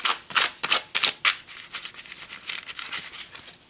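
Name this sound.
playing cards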